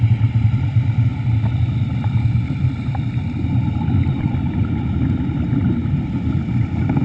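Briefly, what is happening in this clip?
Underwater scooter running steadily underwater: a constant low rumble with a faint steady whine above it, heard through the camera's waterproof housing.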